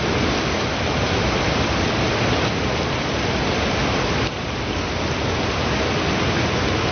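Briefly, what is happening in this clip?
Heavy rain falling, a loud steady hiss of rain.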